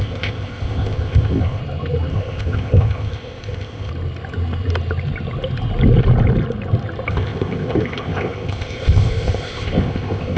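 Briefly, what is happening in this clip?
Uneven low rumble of wind on the microphone over moving water, as from a boat, with two short bursts of hiss.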